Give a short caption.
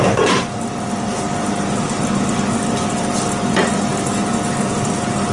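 Food frying in butter in a non-stick frying pan on a ceramic hob, a steady sizzle. There are a few sharp clatters of pan and utensil.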